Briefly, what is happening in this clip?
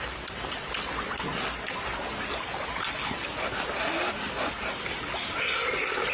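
Insects chirring steadily.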